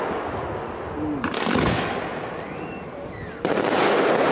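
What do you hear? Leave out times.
Professional aerial fireworks display: a dense, continuous crackle of rapid pops from bursting shells.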